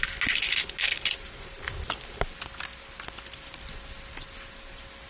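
Handling noise as a black insulating sheet is laid over an LCD monitor's exposed power supply board: a quick flurry of rustles and light clicks, then a few scattered ticks that stop about four and a half seconds in.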